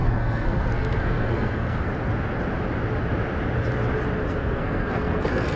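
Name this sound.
wind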